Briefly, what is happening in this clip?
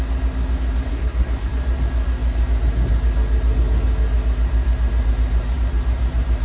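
Autosan Sancity M12LF city bus under way, heard from the driver's cab.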